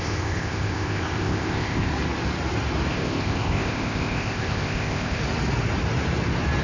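Street traffic noise: a steady rumble of passing vehicles that grows slowly louder.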